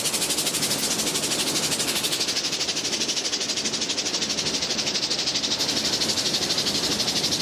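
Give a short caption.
Mount Washington Cog Railway train running on its rack track, heard from the coach: a loud, steady rush of mechanical running noise.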